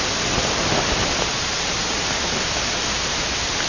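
Steady background hiss, with a few faint soft handling sounds of a canvas being held and moved about a second in.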